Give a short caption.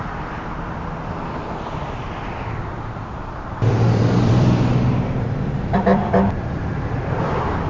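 Road traffic on a town street: cars passing one after another, each swelling and fading.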